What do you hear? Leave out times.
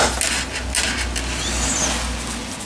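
Scattered small clicks, taps and soft scratchy rustles of hands handling a phone battery and the opened phone housing, as a replacement battery is set and pressed into a Huawei Mate 20.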